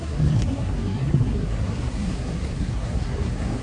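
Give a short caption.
Steady low rumble of a car's engine and running gear, heard from inside the cabin, with a few faint clicks.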